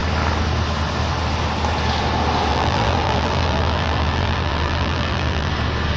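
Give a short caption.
Steady low mechanical hum over an even background rush.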